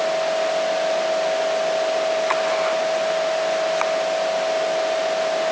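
Steady hiss with a constant mid-pitched hum and no bird calls: the recording's own background noise. Two short, sharp clicks come about two and three and a half seconds in.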